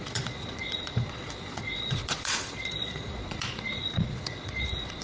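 Small plastic clicks and taps as the plastic cover plate and back cover are fitted and pressed onto a Samsung Galaxy A50 phone's frame: a handful of scattered sharp clicks, the loudest about two and a half seconds in, with a few soft knocks.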